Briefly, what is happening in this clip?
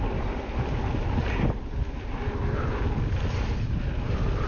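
Wind rushing over an action camera's microphone during a fast downhill mountain bike descent, a loud, steady low rumble.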